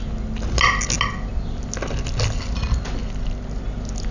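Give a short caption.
Knife and fork cutting through a baked stuffed round zucchini: soft slicing and squishing of the filling and flesh.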